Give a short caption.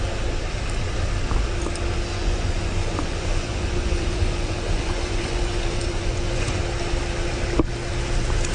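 Steady rush of fast creek water running below a spillway, heaviest in the low end, with a faint steady hum and a few light clicks.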